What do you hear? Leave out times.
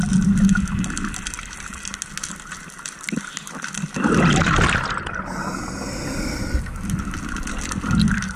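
Muffled underwater water noise picked up through a camera's housing.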